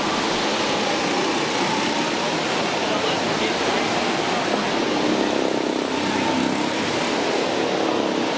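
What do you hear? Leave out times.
Steady background hubbub: indistinct voices of a crowd under a constant rushing noise.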